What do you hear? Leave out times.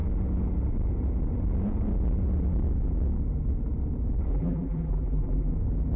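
Mazda Spec Miata's four-cylinder engine running hard under load, heard from inside the car; very loud and steady.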